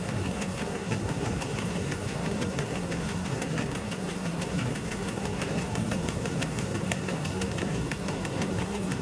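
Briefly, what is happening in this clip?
Running noise inside the cab of an FS E.636 electric locomotive on the move: a steady hum over an even rumble of machinery and wheels on rail, unchanged throughout.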